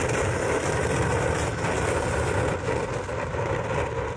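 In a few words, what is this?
firework fountain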